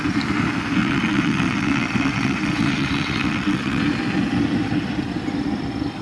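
Propane burner firing under a homemade copper monotube steam boiler: a steady, fluttering roar with a fainter hiss above it, as the boiler, not yet fully heated, builds pressure.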